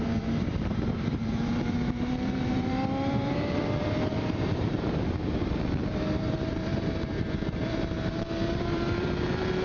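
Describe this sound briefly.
BMW HP4's inline-four engine heard from an onboard camera under a constant rush of wind.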